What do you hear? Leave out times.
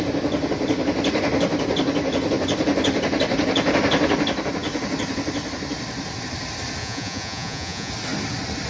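Narrow-gauge steam locomotive hauling a passenger train.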